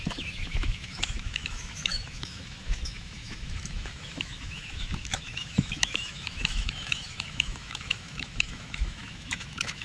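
Spinning reel cranked in on a lure retrieve: faint scattered ticks and knocks of the reel and rod handling over a low wind rumble on the phone's microphone.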